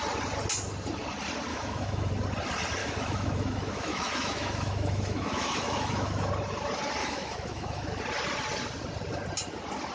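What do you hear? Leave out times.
Pin mill pulverizer running under load, grinding green plant material into powder.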